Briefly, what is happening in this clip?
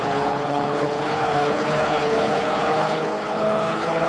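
Several four-cylinder tuner-class race cars running laps on a dirt oval. Their engines overlap, rising and falling in pitch as the cars accelerate and lift.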